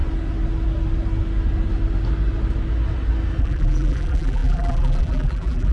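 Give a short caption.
Busy city street traffic.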